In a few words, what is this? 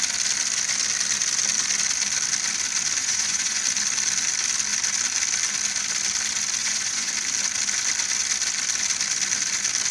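electric motor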